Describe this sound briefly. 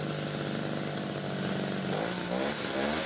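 Small petrol engine of a power sprayer running after carburetor repair.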